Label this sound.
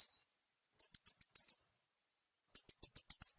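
chirping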